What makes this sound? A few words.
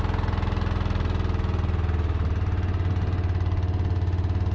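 boat engine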